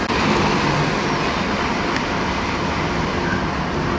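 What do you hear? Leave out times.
Steady hum of distant road traffic.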